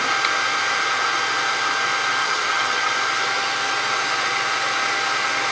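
Steady whir of blown air from a diode laser engraver setup, with a faint steady whine in it.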